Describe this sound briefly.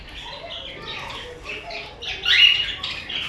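Caged cockatiels chirping and squawking in short, repeated high calls.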